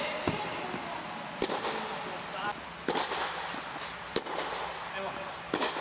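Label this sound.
tennis ball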